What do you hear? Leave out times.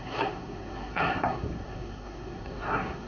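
A few light knocks and taps of a fishing rig and small objects being handled on a wooden tabletop.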